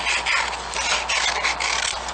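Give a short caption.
Sheets of black construction paper rustling and scraping on a tabletop as they are handled and cut with scissors, in many short irregular bursts.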